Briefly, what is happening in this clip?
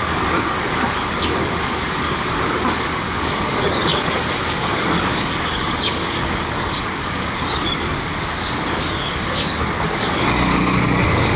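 Outdoor street ambience.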